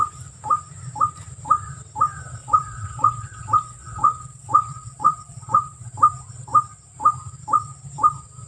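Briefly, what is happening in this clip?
White-breasted waterhen (ruak-ruak) calling.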